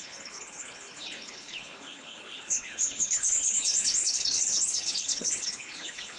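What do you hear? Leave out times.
Wetland birdsong.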